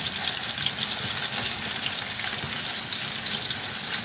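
Breaded chicken-fried steaks frying in hot shortening in a cast-iron skillet: a steady sizzling hiss.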